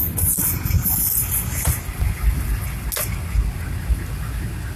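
Storm wind buffeting a parked car, heard muffled from inside the cabin as an uneven low rumble, with two sharp ticks about two and three seconds in.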